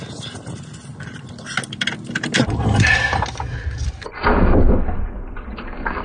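Metallic clicks and rattles of a screwdriver and hose clamp being worked on the coolant hose of a VW Vanagon automatic transmission's oil cooler, breaking the hose's seal, with handling noise and a louder knock about four and a half seconds in.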